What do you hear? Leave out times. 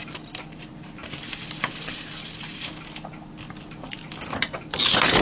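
A paper tissue rubbing over the plastic membrane foil of an Amiga 1200 keyboard, cleaning it with isopropanol: soft scrubbing in short spells.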